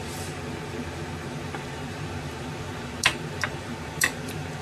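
A metal ladle clinking against a frying pan four times, a little past halfway, as simmering vegetables are stirred, over a steady low hum.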